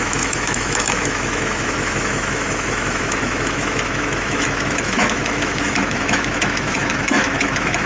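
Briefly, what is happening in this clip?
Engine running steadily, driving a screw-cone log splitter through its shaft, with several sharp cracks and snaps as a log is forced onto the spinning threaded cone and splits apart.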